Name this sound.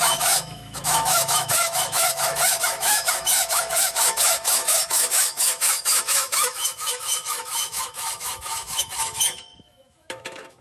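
hand saw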